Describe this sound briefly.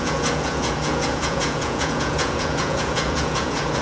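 Littleford FM130D stainless steel plow mixer running steadily, with its mixer plows and chopper blade both turning through sugar, a constant mechanical run with a hiss over a low hum.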